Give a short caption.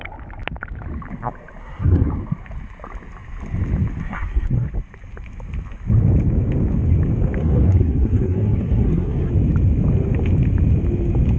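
Water splashing at the waterline as a freediver ducks under.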